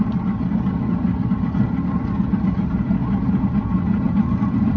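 Boston Whaler Outrage's outboard engine running steadily underway, a constant low drone with rushing noise.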